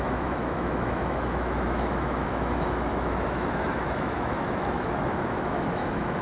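Steady city street traffic noise, with a low rumble that fades out about three seconds in.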